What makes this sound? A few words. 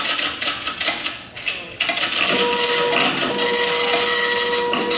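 audience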